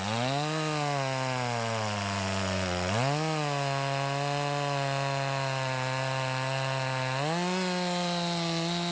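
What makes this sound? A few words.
chainsaw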